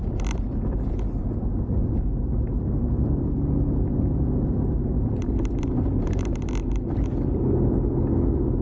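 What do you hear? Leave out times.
Car driving on a winding mountain road, heard from inside as a steady engine and tyre rumble. The engine note steps up and down through the stretch, with scattered light clicks and ticks.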